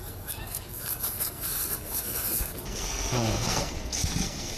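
Clear plastic packaging bags crinkling and rustling as they are handled around PVC weight plates: a run of light, irregular crackles through the first three seconds.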